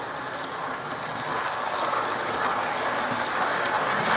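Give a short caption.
Hornby Santa Express 0-4-0 tank model locomotive running on OO-gauge track while hauling six coaches.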